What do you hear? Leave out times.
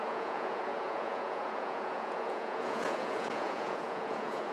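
Steady engine and road noise inside a moving city transit bus, with a faint steady hum.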